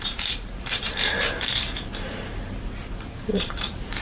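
A baby's handheld rattle, small beads inside a clear plastic ball, shaken in faint bursts of rattling during the first two seconds and briefly again near the end.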